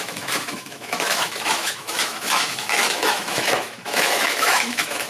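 Inflated 260 latex modelling balloons rubbing and squeaking against each other and against the hands as they are twisted and pressed together, in irregular scratchy strokes.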